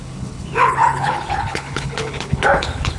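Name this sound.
dog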